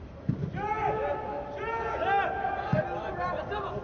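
Soccer players shouting calls to each other across an indoor turf pitch, with two dull thumps of the ball being kicked, one about half a second in and another near three seconds.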